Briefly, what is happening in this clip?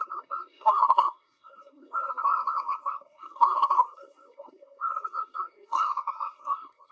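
Zebra doves (perkutut) cooing: repeated short phrases of quick, rolling coo notes.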